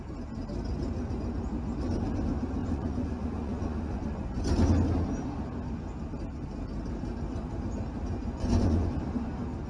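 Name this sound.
truck engine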